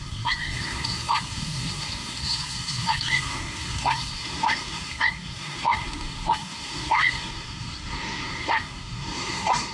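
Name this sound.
dog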